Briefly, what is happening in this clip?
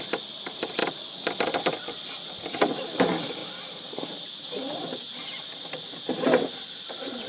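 Insects buzzing steadily at a high pitch.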